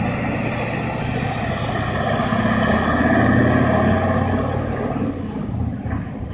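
Tatra 815 truck's air-cooled diesel engine pulling away and accelerating, its note rising and growing loudest about two and a half to three and a half seconds in, then fading as the truck drives off. The sound cuts off suddenly near the end.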